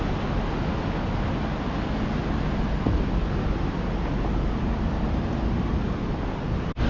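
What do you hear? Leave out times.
Steady rushing of a fast whitewater mountain creek, mixed with the noise of a van running along a rough gravel road.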